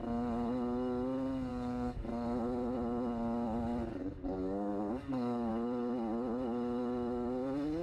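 1994 Yamaha YZ80's two-stroke single-cylinder engine running hard at high revs while riding. Its pitch dips briefly twice, around two and four seconds in, jumps in a quick rev about five seconds in, and climbs again near the end.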